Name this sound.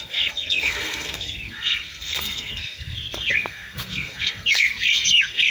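bird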